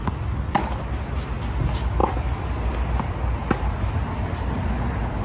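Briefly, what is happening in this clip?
Tennis balls struck by rackets and bouncing on a hard court during a rally.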